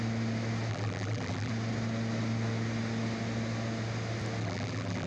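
R160B Siemens subway car standing at the platform, its roof air-conditioning and auxiliary equipment giving a steady low hum over an even hiss.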